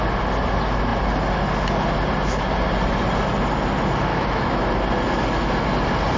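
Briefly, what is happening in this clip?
Virgin Voyager diesel multiple unit standing at the platform with its underfloor diesel engines idling: a steady low hum, with a few faint ticks.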